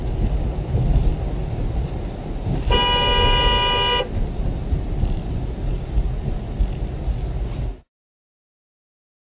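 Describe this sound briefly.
Road and engine rumble inside a moving car, picked up by a dash camera.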